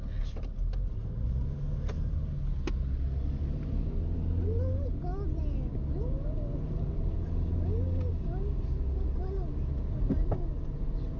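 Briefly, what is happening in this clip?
Car cabin sound: quiet while stopped at a red light.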